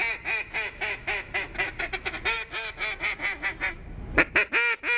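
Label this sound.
duck call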